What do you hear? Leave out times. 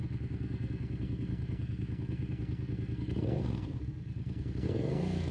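Yamaha MT-07's 689 cc parallel-twin engine running through a Dominator HP3 exhaust with the dB killer removed.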